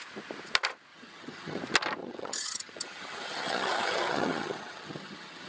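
Sharp metal clicks and clanks from a Woodland Mills HM122 manual sawmill being handled with its engine not cutting, then a rush that swells and fades in the middle as the sawhead is rolled along its steel track.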